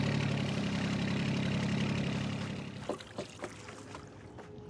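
Small fishing boat's engine running steadily, then dying away about three seconds in as it is cut, followed by a few light knocks on the boat.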